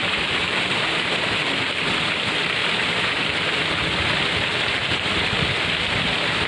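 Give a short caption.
Steady rushing of a large waterfall pouring down a rock face onto boulders, in full flow after heavy rain.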